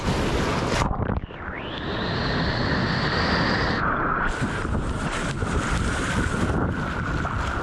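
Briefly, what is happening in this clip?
Shallow surf washing and churning around the wader, with wind buffeting the microphone.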